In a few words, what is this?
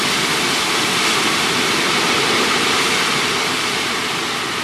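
wind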